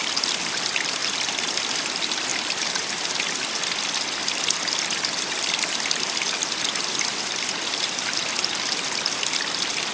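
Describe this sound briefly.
Running water of a stream, trickling and splashing steadily without a break.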